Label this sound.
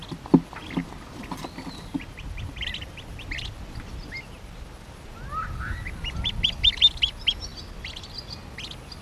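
ducklings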